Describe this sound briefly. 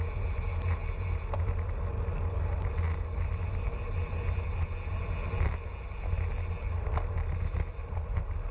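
Steady wind rush buffeting the microphone of a handlebar-mounted camera on a road bike moving at about 25 mph in a racing pack, with tyre and road rumble underneath. Scattered short clicks and knocks come from the bike and the road.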